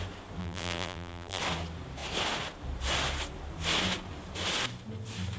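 Footsteps crunching in snow at a steady walking pace, about one step every three-quarters of a second, over a low rumble.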